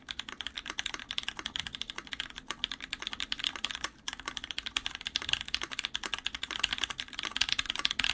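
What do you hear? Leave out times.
Fast, continuous typing on a custom mechanical keyboard (Scarlet TKL with a top-mounted aluminium full plate, oiled Pewter switches, JTK keycaps).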